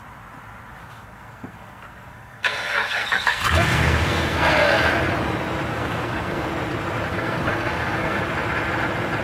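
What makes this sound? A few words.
truck engine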